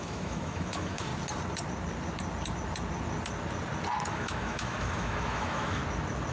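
A series of light, sharp clicks: about a dozen at uneven spacing, starting about a second in and stopping a little before five seconds.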